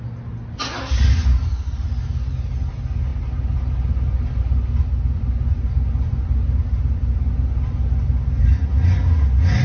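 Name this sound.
car engine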